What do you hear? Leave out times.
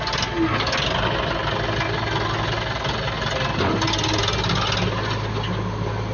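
Mahindra 575 DI tractor's diesel engine running with a loaded soil trailer hitched.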